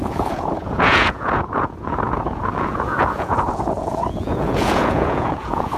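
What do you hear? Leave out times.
Wind buffeting the phone's microphone while snowboarding downhill, mixed with the rushing scrape of the board through snow.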